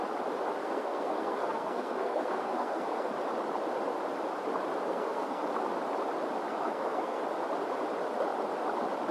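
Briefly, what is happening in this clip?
Shallow mountain river rushing over rocks and stones: a steady, unbroken rush of flowing water.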